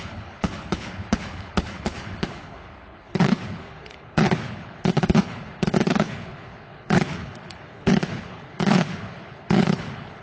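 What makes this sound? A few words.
fireworks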